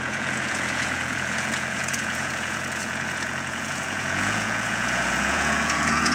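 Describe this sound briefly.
Tractor's diesel engine running steadily while pulling a stubble shaver through a cane field.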